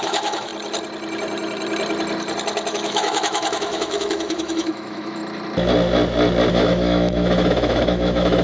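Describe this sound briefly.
A few knocks and clicks of metal being handled.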